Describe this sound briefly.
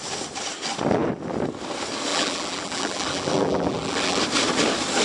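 Snowboard sliding and carving over snow.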